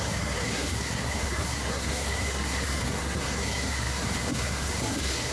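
Concrete pump running steadily as it pumps concrete through the boom's end hose: a continuous low engine rumble with a thin, steady high whine over it.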